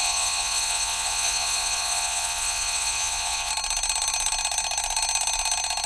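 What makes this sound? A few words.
alarm clock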